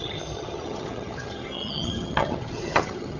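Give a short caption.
Small scissors snipping a fern stem at its base: a few sharp clicks.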